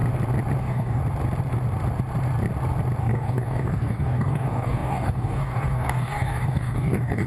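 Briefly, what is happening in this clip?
Wind rushing over the microphone of a camera on a bicycle descending a mountain road at speed: a loud, steady rumble with no breaks.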